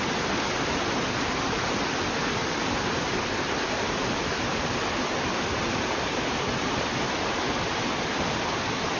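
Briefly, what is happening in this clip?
Steady rush of whitewater: a mountain river pouring over and between boulders in rapids, an even roar of water.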